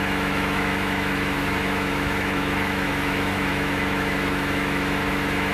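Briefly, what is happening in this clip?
Steady low machine hum with a constant hiss underneath.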